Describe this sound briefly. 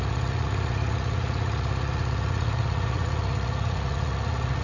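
Ingersoll garden tractor's engine running steadily while its hydraulic front loader lifts a bucket loaded with about 800 pounds.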